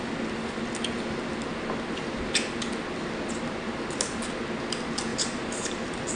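Steady hum of an electric box fan, with scattered small sharp clicks and crackles from cooked blue crab and crawfish shells being picked apart and eaten, more of them in the second half.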